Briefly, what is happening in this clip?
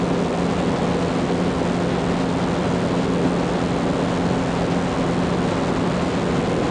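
Zenith CH 750 Cruzer light aircraft's engine and propeller droning in cruise flight, holding one steady pitch and level with no change in power.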